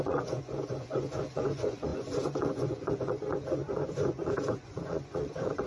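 Stone roller rubbed back and forth over seeds on a flat grinding stone, a rough stone-on-stone grating full of small crackles as the seeds are crushed.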